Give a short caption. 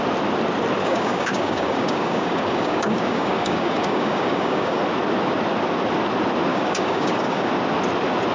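Steady rushing noise of wind and water on a boat, with a few sharp knocks and splashes as a trout is landed in a landing net.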